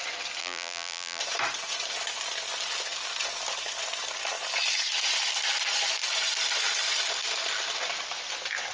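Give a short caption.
Raw eggs sizzling as they are poured into a hot, lightly oiled frying pan inside bell pepper rings.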